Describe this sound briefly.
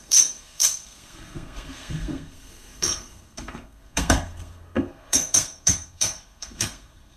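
Casino chips clacking against one another as they are picked up, stacked and counted: a run of sharp, irregular clicks, some in quick clusters.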